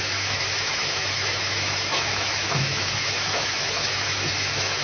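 Chopped kokoreç and tomatoes sizzling faintly and steadily in a frying pan, with a low steady hum beneath.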